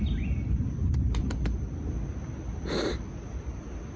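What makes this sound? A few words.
thunder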